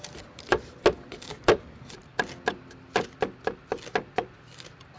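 Cleaver chopping green herb leaves on a round wooden chopping block. Three heavy strikes come in the first two seconds, then a quicker run of about eight lighter chops, roughly four a second.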